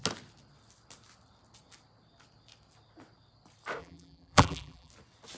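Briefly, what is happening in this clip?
A basketball thudding several times.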